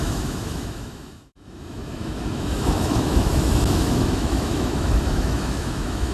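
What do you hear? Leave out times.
Rough surf breaking and washing on a shingle beach, with wind buffeting the microphone.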